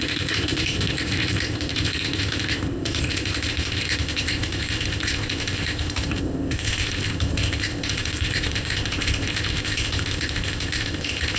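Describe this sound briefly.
Continuous fast typing on a Kohaku R2 custom mechanical keyboard with stock HMX Xinhai switches, GMK ABS keycaps and no foam dampening.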